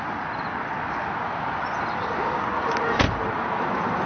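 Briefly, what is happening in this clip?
A car passing on the road.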